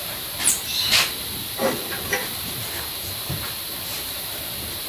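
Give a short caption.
Occasional light knocks and clicks from handling at a top-loading washing machine, its lid being opened, over a steady hiss. A few short high chirps come now and then.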